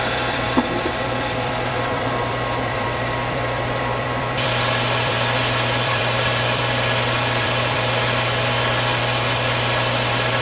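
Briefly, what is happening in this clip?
Jet pump motor running steadily, a hum under a rushing hiss, as it pumps water into the pressure tank and builds pressure toward the switch's 50 PSI cut-out.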